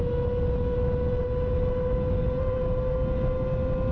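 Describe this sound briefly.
Four-cylinder sport bike engine screaming near its redline at full throttle, over heavy wind rush.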